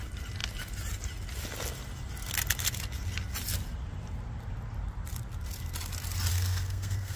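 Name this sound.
gravel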